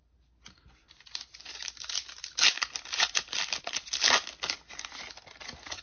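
A foil trading-card booster pack wrapper, from MetaZoo Nightfall, being torn open and crinkled by hand. It gives a run of crackling and tearing about five seconds long, loudest in the middle, and it stops about six seconds in.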